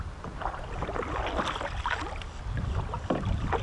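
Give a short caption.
Native Watercraft Slayer Propel 10 kayak moving through calm water: water trickling and lapping along the hull, with scattered light knocks and clicks from the boat.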